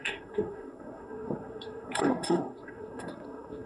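A whisk clinking against a small glass bowl while beating egg and buttermilk: a few faint, scattered clinks, with two louder ones close together about halfway through.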